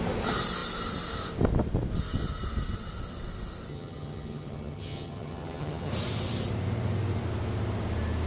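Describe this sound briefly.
SEPTA electric commuter train pulling slowly alongside the platform as it comes to a stop.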